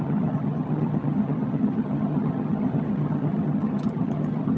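Steady engine and road hum heard from inside a moving car's cabin, with a few faint clicks about four seconds in.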